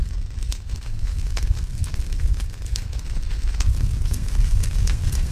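Fire crackling: irregular sharp pops and snaps over a steady low rumble.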